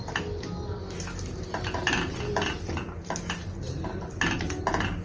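Wooden spatula stirring a thick, creamy chicken and corn filling in a metal pot, with repeated irregular scrapes and knocks against the pot.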